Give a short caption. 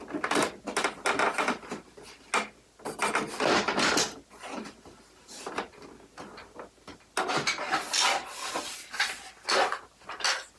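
Hard plastic parts of an L.O.L. Surprise O.M.G. Glamper toy camper being handled: irregular clicks, knocks and rattles as its roof and pieces are opened and moved.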